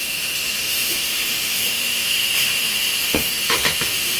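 Instant Pot electric pressure cooker venting steam through its release valve during a quick release: a steady hiss. A few short knocks sound about three and a half seconds in.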